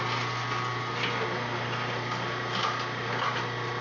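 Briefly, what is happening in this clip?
Omega masticating juicer running with a steady low motor hum, with irregular sharp clicks and knocks scattered throughout.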